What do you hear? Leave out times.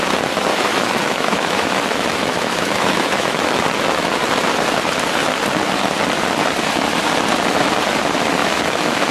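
Heavy rain falling steadily on a tarp shelter and the surrounding woodland, an even, unbroken patter.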